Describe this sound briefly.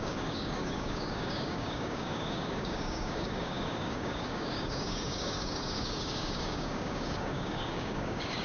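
Small birds chirping over a steady background hiss.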